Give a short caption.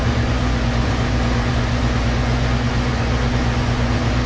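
Oxy-acetylene torch flame burning with a steady hiss while heating a copper pipe for brazing, over a steady low electrical hum.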